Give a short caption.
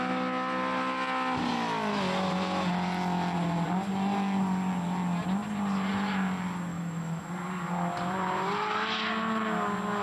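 Honda S2000's four-cylinder engine running at high revs through a dual titanium exhaust.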